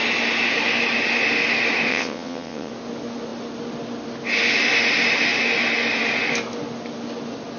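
Two steady hisses, each about two seconds long, from a vape hit on an Omega rebuildable dripping atomizer with a 0.2-ohm sub-ohm build. Air is drawn through the airflow over the firing coil. The second hiss starts about four and a half seconds in.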